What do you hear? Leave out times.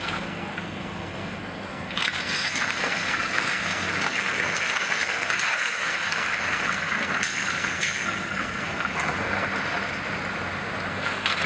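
High-reach demolition excavator's crusher jaws breaking into a concrete office block: continuous cracking, crunching and clattering of breaking concrete, glass and falling rubble, with the machine's engine humming underneath.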